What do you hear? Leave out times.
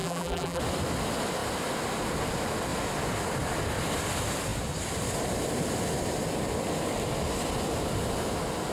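Steady rush of surf washing on the shore, with wind buffeting the microphone as an uneven low rumble underneath.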